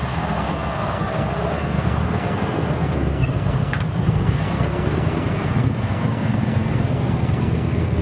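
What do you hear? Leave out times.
Motorcycle engines running with a loud, steady low rumble.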